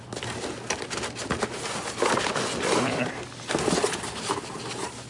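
Paper and cardboard rustling and crinkling as old paper envelopes and booklets are handled and shuffled in a cardboard box, with irregular small clicks and scrapes.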